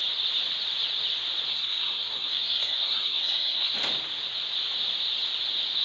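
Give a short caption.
Hundreds of day-old chicks peeping together in a continuous, dense, high-pitched chorus.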